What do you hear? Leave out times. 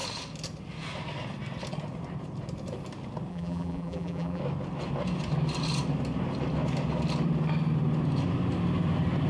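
Mountain bike chain being scrubbed with a cloth soaked in vinegar and dish soap cleaning solution.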